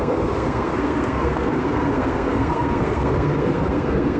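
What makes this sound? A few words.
road traffic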